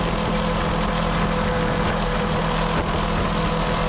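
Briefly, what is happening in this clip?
Motorcycle engine running at a steady highway cruise, with wind and road noise on the onboard microphone.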